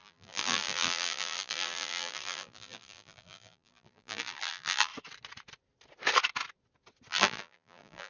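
Small metal screws rattling in a 3D-printed plastic sieve for about two seconds as they are sifted by size, then a few short clatters of screws and plastic trays being handled.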